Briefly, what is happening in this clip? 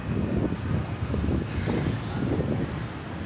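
Street ambience: traffic noise and wind on the microphone, with indistinct voices.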